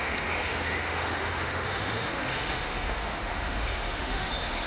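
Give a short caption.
Steady rush of running stream water.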